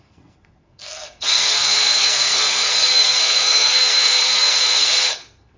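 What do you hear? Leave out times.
Handheld cordless power tool (a power ratchet) gives a short blip.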